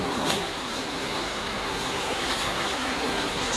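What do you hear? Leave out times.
Doves cooing.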